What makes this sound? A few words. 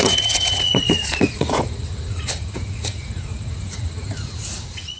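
tackle box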